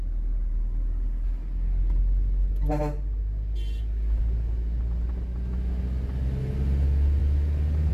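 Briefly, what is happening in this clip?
Truck engine running steadily under way.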